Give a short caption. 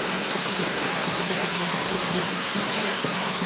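Steady rain falling on garden foliage, an even hiss with scattered sharper drip ticks.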